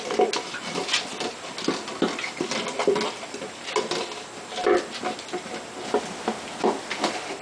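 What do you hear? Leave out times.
A peanut butter jar knocking and rolling on a tile floor as a corgi paws and noses it. The clatters come irregularly, with a few sharp, louder knocks.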